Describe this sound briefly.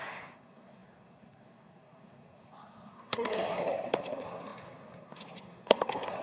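Tennis ball struck with rackets in a rally on a hard court.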